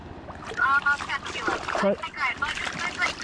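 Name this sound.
phone voice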